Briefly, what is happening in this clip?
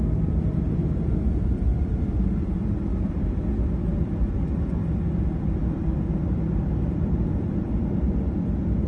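Steady low rumble inside the cabin of a Boeing 737-900ER, its CFM56-7B jet engines and airframe running at an even level with no spool-up.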